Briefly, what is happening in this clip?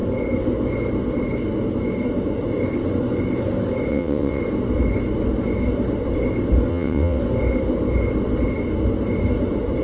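Steady low room noise picked up by a live-stream camera's microphone.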